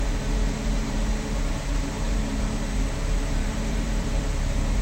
Kerpen, Buir, Deutschland - solar power station
solar / photovoltaic power station hum, solar panels stretch about 1km alongside new and not yet finished A4 motorway and heavy duty train line of RWE power. both facilities are neccessary due to the extension of the Hambach opencast lignite / brown coal mine.
(Sony PCM D50, DPA4060)